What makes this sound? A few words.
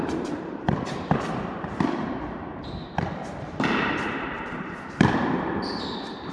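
tennis ball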